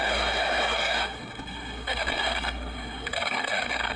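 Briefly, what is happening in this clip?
Static from a small portable multi-band radio's speaker as its dial is tuned.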